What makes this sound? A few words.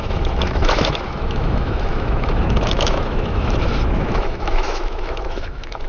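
wind noise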